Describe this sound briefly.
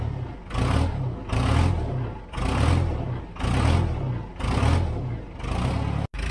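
Dresser TD-9H crawler dozer's diesel engine running after about seven years standing unused, starting abruptly and holding steady.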